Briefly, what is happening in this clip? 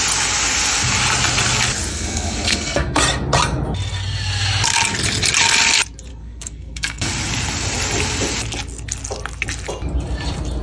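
Tortilla chips and green salsa sizzling in a hot frying pan, with a spatula scraping and clinking against the pan.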